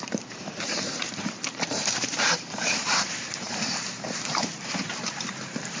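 Two pot-bellied mini pigs smacking their lips at each other through a fence: a run of quick wet clicking mouth sounds, busiest in the first half. The smacking is a challenge between them, not aggression.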